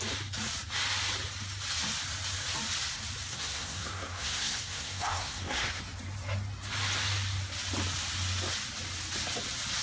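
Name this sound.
hose spray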